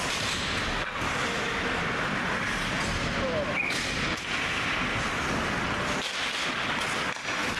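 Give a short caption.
Ice hockey in play in an echoing rink: skates scraping on the ice, with frequent sharp clacks of sticks and puck, and voices in the background.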